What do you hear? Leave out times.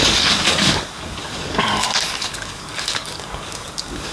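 Crinkling and rustling of a foil pie tray and paper food wrappings being handled on a table.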